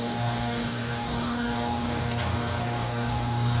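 A steady low hum with several evenly spaced overtones, unchanging throughout.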